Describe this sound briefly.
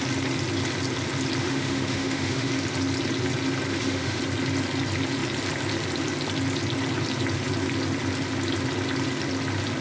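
Chunks of green mango frying in mustard oil in a steel kadai: a steady sizzle as the oil bubbles around them, cooking until their colour changes. A steady hum runs underneath.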